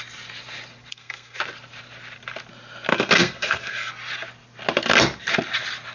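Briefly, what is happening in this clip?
Creative Memories Border Maker punching through purple cardstock.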